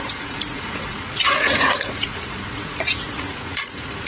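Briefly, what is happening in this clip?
A spoon stirring wet rice and masala in water inside a pressure cooker, giving short bouts of sloshing and squishing.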